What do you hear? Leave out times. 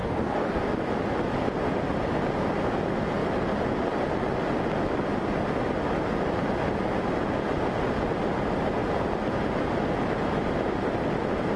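Skyshadow S800 flying wing in cruise, heard from its onboard camera: steady rushing airflow over the microphone with the faint whine of the electric motor and propeller running at a constant throttle.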